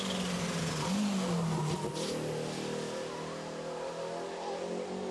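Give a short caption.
Hillclimb race hatchback approaching and passing close, its engine growing steadily louder.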